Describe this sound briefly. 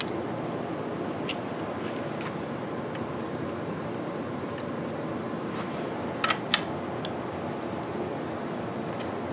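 A handful of light metallic clicks and taps from handling a DRO read head and its aluminium mounting bracket while fitting a hex key to a bracket screw.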